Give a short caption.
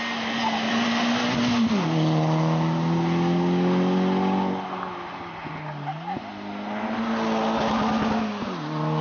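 Volkswagen Golf engine revving hard under full acceleration.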